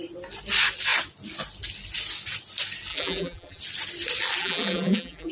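Rustling and crinkling of packaging being handled: a phone slid out of a cardboard box sleeve and a bubble-wrap bag being handled, in short bursts with a few sharp clicks.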